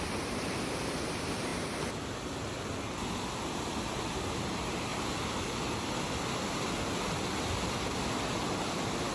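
Small mountain waterfall rushing steadily over rocks, a loud, even roar of falling water close to the microphone.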